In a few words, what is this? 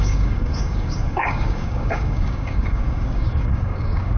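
dog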